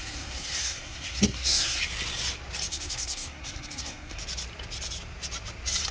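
A small white wipe rubbing over the aluminium trackpad bay of a MacBook Air, drying off water residue: a faint scratchy rubbing, one longer stroke then a run of short wipes.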